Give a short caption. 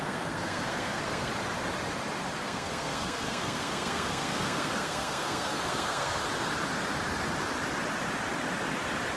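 Ocean surf breaking and washing up the beach.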